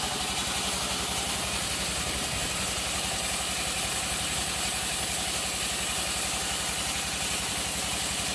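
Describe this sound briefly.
Band sawmill running steadily, its blade cutting lengthwise through a long teak plank: a continuous machine drone with a steady hiss over it.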